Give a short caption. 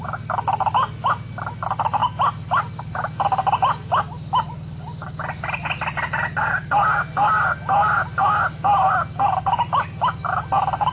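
White-breasted waterhen calling.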